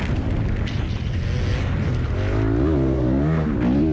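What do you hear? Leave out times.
Off-road rally motorcycle engine heard from on board under way, its pitch climbing and dropping repeatedly as the rider works the throttle and gears, over a steady rush of wind and track noise.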